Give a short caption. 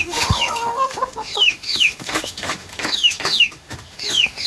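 Chicks peeping almost without pause.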